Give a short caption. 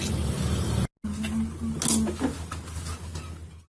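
Vinyl upholstery fabric being shifted and handled, with a few light clicks.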